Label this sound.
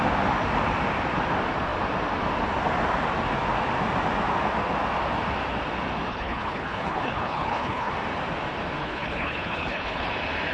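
jet engine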